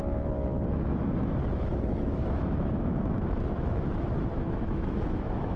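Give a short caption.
Sportbike engine heard from on board while riding.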